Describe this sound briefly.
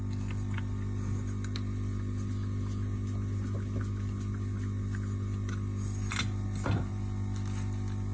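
Steady electrical mains hum. Over it come scattered sharp metallic clicks and taps of a screwdriver and small screws as a screw is driven to fix a UHF chassis socket to an amplifier's metal case.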